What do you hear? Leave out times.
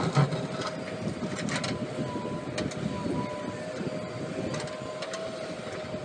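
JCB backhoe loader working, its diesel engine and hydraulics running steadily with a steady whine.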